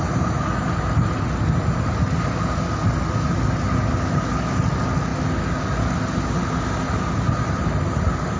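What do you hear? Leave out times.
A ship's diesel engine running steadily during a berthing manoeuvre.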